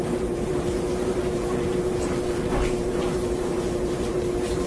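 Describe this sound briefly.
Kitchen faucet running steadily into a stainless sink while a head of cauliflower is rinsed under the stream, with a steady hum under the water and a few small handling clicks.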